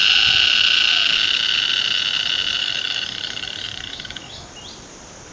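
Tree cricket singing from a tree: a loud, steady, high-pitched trill with overtones that fades over a second or so and stops about three-quarters of the way through. A few short rising chirps follow.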